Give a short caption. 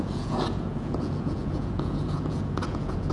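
Chalk writing on a blackboard: short scratching and tapping strokes as letters are formed, over a steady low hum.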